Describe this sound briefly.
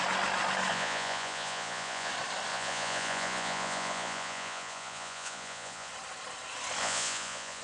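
Outdoor ambience of a gathering: background voices over a steady rushing noise.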